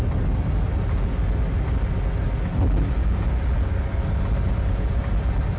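In-cabin driving noise of a kei camper van at speed: a steady low rumble of road, wind and engine, with a brief louder bump about halfway through.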